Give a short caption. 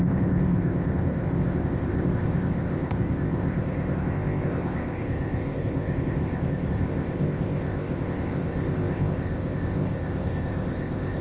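Airbus A321 jet engines and airflow heard from inside the cabin during the climb after takeoff: a loud, steady rush with a low drone and a higher whine.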